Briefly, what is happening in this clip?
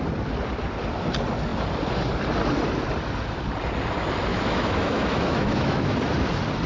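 Sea surf washing and splashing over shoreline rocks, a steady rush of water with wind buffeting the microphone.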